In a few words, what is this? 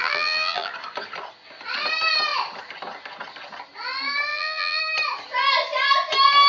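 singing voice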